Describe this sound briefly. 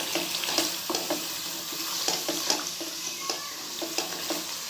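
Tomato-and-spice masala frying (bhuna) in oil in a kadhai.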